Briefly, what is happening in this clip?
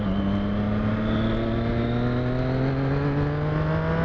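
Motorcycle engine pulling in gear at speed.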